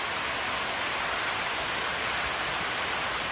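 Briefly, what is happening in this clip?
Steady rain falling on tropical foliage and a concrete driveway: a constant, even hiss.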